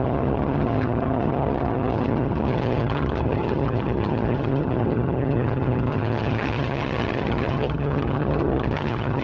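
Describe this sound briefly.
Nissan Skyline rally car at speed on a gravel stage, heard from inside the cabin: the engine runs hard under steady tyre and road noise.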